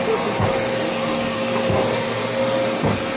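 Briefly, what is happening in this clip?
Vacuum cleaner running steadily: a constant rush of air with a steady hum and a high whine.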